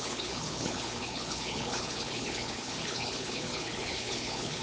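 Aquarium water trickling and splashing steadily, over a steady low hum, with one sharp click just under a second in.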